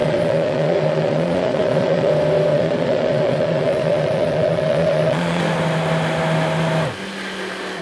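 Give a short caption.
Two high-power blenders, a Vitamix Turboblend VS and a 3 HP Omega BL630, running slowly with a steady hum, churning a very thick coconut mixture under heavy load without stalling.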